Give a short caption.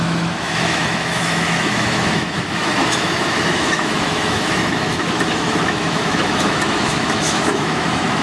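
Kobelco SK350 NLC crawler excavator running with a steady engine hum.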